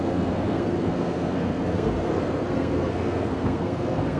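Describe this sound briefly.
Nankai electric commuter train pulling out of the station and running past close by: a loud, steady motor hum with wheel clatter over the rails.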